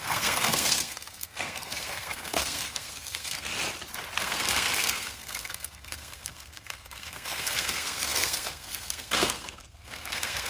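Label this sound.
rustling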